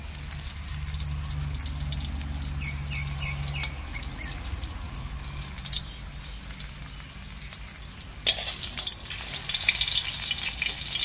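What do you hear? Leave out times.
Short mackerel sizzling and crackling as they shallow-fry in hot oil in a wok, fried until just cooked. A few sharp clicks of metal tongs against the wok as the fish are lifted out.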